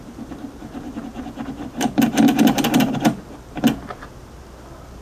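A rapid run of sharp clicks lasting a little over a second, then one more click, from a switch on a Sencore transistor tester being worked back and forth to find out whether it is the cause of a jumpy meter reading.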